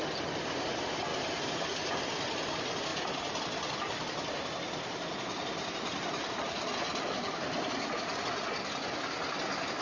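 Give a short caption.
Class 50 diesel locomotive 50033, with its English Electric 16-cylinder engine, passing close by at the head of a passenger train.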